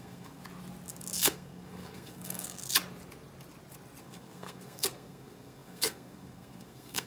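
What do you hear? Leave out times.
Small foam sponge being torn and pinched apart by hand.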